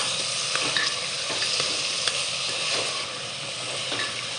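Chopped onions sizzling in hot oil in a pressure cooker, being fried towards golden brown, while a steel ladle stirs them with irregular clicks and scrapes against the pot.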